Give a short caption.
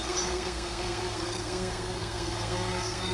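Bumblebees buzzing as they crawl and take off at the entrance of a commercial bumblebee hive, a low drone that rises and falls.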